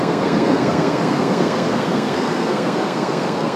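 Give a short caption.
Ocean surf washing onto a sandy beach: a steady rushing noise that swells a little now and then.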